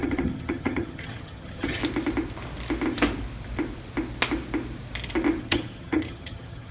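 Geiger counter clicking at random, irregular intervals, several clicks a second. Each click is a beta particle from a strontium-90 source registering in the Geiger tube.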